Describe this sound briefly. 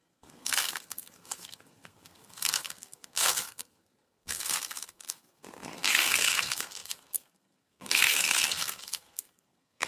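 Clay being crushed and torn apart in the hands.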